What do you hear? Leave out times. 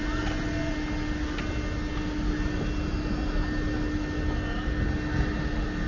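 A steady mechanical hum holding one pitch, over constant outdoor background noise.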